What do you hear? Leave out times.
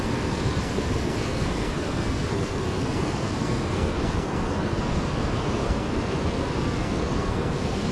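Steady rush of the Feather River's current pouring over a low concrete weir into whitewater.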